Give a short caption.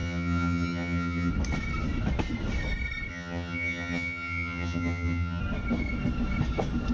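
Passenger train running at speed through a station yard, heard from an open coach door: a steady rumble of wheels on rail with rail-joint clatter and a high wheel squeal that keeps coming and going as the coaches take the curves and points.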